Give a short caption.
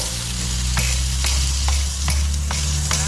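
Sugared village bread dough sizzling as it cooks over a wood fire, with scattered clicks and knocks and a steady low rumble underneath.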